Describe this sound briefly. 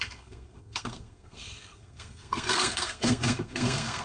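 Clamps and plywood panels handled and knocked about during a cabinet glue-up: scattered light clicks, taps and rattles.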